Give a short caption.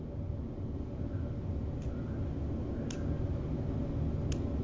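A steady low rumble of background ambience, slowly growing louder.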